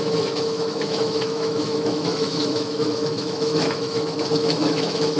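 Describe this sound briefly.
Stainless-steel drum chicken plucker running: a steady electric-motor hum as the plate spins, with irregular light knocks and slaps as several chicken carcasses tumble against the rubber plucking fingers.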